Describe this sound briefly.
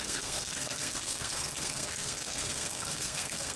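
Steady rain falling, an even hiss with many individual drops ticking close by.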